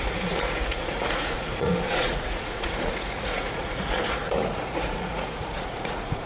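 A spatula stirring snails and chunks of meat in an enamelled cast-iron pot: soft scraping with several sharp clicks against the pot, the loudest about four seconds in, over a steady sizzling hiss.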